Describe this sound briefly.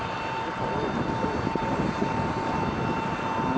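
Steady high turbine whine over a broad hiss from a parked Boeing C-17 Globemaster III jet transport.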